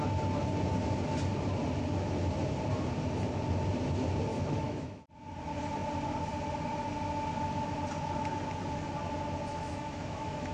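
Steady running noise of a passenger train heard from inside the coach, with a constant whine over the rumble of the wheels on the rails. The sound drops out abruptly about halfway through and picks up again straight away.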